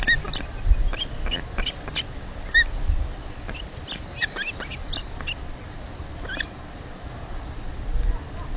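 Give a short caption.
Ospreys calling with short, high chirps in scattered clusters, over a low rumble of wind on the microphone.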